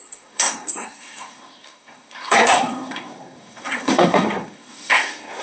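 Metal clunks and knocks from a screw oil press as its parts are worked by hand, a few sharp knocks first and then louder, longer clanks with some ringing in the second half.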